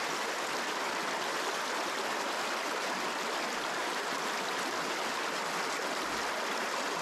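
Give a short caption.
Steady rush of trout-stream water running.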